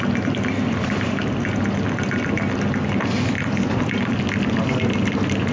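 Hot water running from the tap of a tea urn into a copper jug: a steady pouring stream with many small splashing ticks.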